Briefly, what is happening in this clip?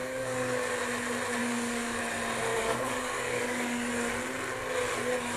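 Hand-held immersion blender running steadily in a pot of cooked leek and potato soup, puréeing the soft vegetables.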